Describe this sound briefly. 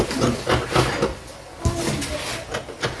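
Scissors snipping through stiff paper interfacing (paper gum), a rapid run of crisp cuts with the paper rustling, broken by a few short pauses as the blades are repositioned.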